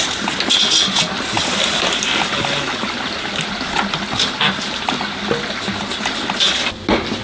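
Small scrapes, taps and clicks of hands working on a wooden plank as it is measured and marked, with one sharp knock near the end.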